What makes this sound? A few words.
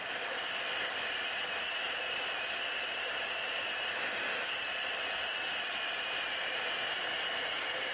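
motorcycle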